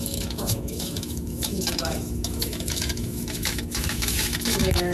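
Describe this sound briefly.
Metal curtain rod scraping and tapping against the water heater's jacket and the fittings behind it.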